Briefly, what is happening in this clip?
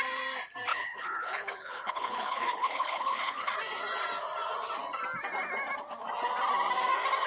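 Gamefowl chickens calling over one another almost without pause: overlapping clucks, with roosters crowing in long held calls.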